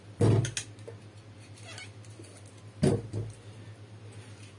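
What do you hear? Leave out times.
Small whole tomatoes dropped one at a time into an empty white pot.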